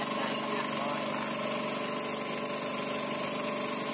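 Small wooden boat's motor running steadily at an even pitch, heard from on board.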